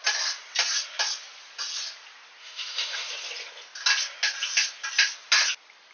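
Dishes and eating utensils clinking and scraping in a quick, irregular run of short strokes that stops about five and a half seconds in.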